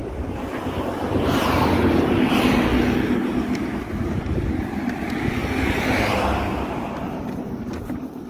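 Road traffic passing close by on the adjacent road: a broad engine-and-tyre noise swells over about two seconds, holds, then fades away.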